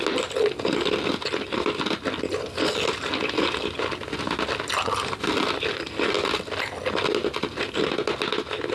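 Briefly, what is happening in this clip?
Half-moon ice cubes being crunched and chewed in a person's mouth.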